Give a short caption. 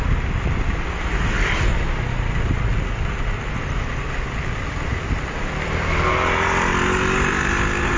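Steady rumble of wind and road noise from riding along a paved road.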